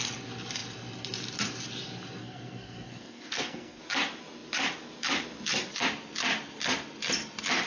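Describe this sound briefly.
Kitchen knife cutting Korean radish and green onion on a cutting board.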